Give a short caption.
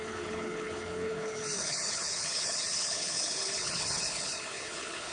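Huina radio-controlled model excavator working.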